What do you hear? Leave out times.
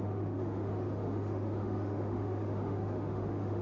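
Steady cabin drone of a Bombardier CRJ-700 in flight: its rear-mounted General Electric CF34 turbofans and the airflow over the fuselage, heard inside the cabin, with a strong low hum.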